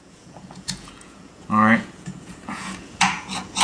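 Metal parts of a disassembled centrifugal wet clutch clinking and scraping as a clutch shoe is handled against the clutch assembly. There are a few light clicks early on and sharper clinks near the end.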